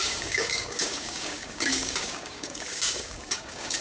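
Pieces of fried rohu fish dropped one at a time into a wok of simmering curry broth, each landing with a splash, about six times at uneven intervals over a steady bubbling hiss.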